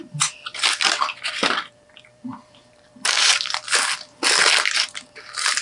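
Crunching bites and chewing of fast food, mixed with the rustle of a paper sandwich wrapper being handled and unfolded, in several separate bursts.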